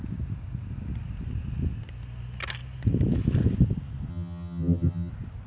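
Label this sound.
camera shutter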